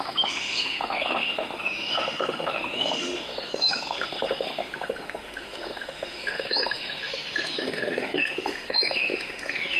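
Boiling water poured from an electric kettle into the narrow neck of a rubber hot-water bottle: an irregular gurgling and glugging, with many short high chirping squeaks.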